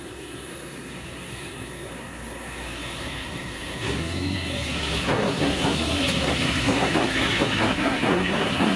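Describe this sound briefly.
Light bush plane's engine and propeller heard from outside as it lands on a gravel river bar.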